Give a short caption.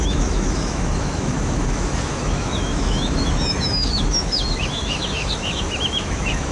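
A few sharp knocks.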